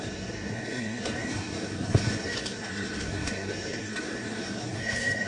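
Steady hum of supermarket refrigerated display cases, with two faint high whines held throughout and a soft knock about two seconds in.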